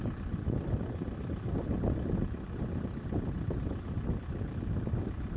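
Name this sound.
tractor engine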